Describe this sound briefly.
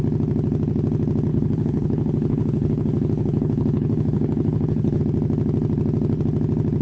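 Motorcycle engines heard close up from the rider's seat.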